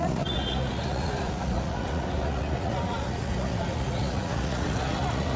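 Street ambience: several people talking indistinctly over the steady rumble of road traffic.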